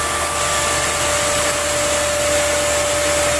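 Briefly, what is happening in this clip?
Electric atta chakki flour mill with its cyclone system running steadily: the belt-driven electric motor and mill make a constant whine over an even rushing noise.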